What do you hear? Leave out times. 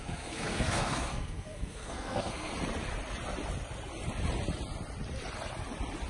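Small waves washing through the shallows, with wind buffeting the microphone and making a low rumble.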